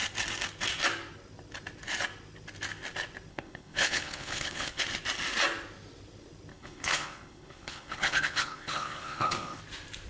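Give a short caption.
A hand-held blade scraping and cutting away excess plaster in an inside wall corner, in repeated rasping strokes with a few sharp clicks.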